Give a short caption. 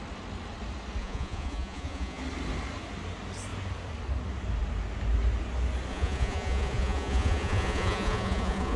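Street traffic noise.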